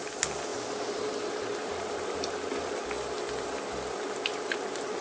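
Potato patties deep-frying in hot oil: a steady sizzle and bubbling with scattered sharp pops, over a steady low hum.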